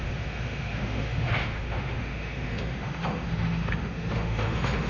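Sumitomo hydraulic crawler excavator's diesel engine running steadily while it works. There is a loud crack about one and a half seconds in, and lighter cracks and knocks toward the end.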